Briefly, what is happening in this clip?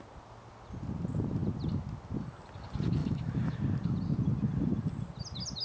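Songbirds singing outdoors.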